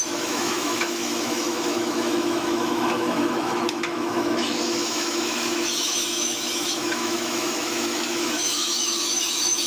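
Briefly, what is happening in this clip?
Large pillar drill press running, its bit cutting into metal workpieces: a steady motor hum under a continuous scraping, grinding noise of the bit.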